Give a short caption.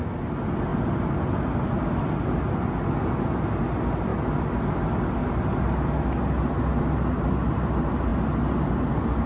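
Steady cabin roar of a Boeing 757-200 in flight, from its Pratt & Whitney PW2037 engines and the air rushing past the fuselage.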